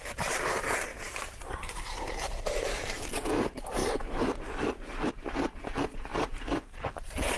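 A metal spoon scraping and scooping through crushed ice, then close-up crunching of the ice being chewed, several crisp crunches a second.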